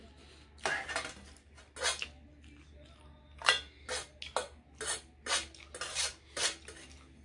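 A metal fork scraping and clinking on a metal serving tray as noodles are pushed together: a run of about a dozen short, sharp, irregular scrapes starting about half a second in and stopping near the end.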